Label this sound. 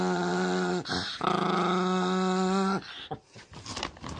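dog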